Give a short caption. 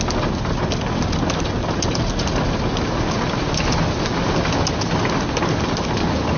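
Typing on a low-profile keyboard: quick, irregular key clicks with a few louder taps, over a steady hiss of light rain ambience.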